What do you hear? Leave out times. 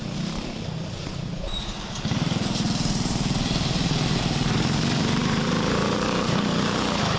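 Two small 196cc single-cylinder mini-bike engines, fitted with performance parts and an aftermarket muffler, running hard as the mini bikes ride around.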